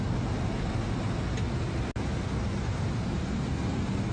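Steady rumble of road traffic and a running engine, with no revving. The sound cuts out for an instant about two seconds in.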